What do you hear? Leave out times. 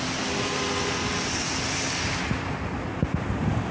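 Steady rushing noise of a swollen, fast-flowing river with road traffic nearby.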